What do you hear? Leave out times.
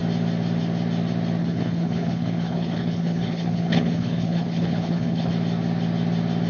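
A steady, low machine hum that holds one unchanging pitch throughout.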